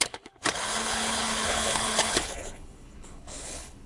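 A small electric motor whirs steadily for about two seconds with a low hum. It starts after a few clicks and stops with a click, and a fainter rush of noise follows near the end.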